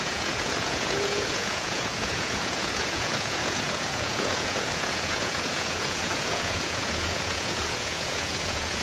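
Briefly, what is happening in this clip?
Steady rain falling, an even hiss of drops that holds unchanged throughout.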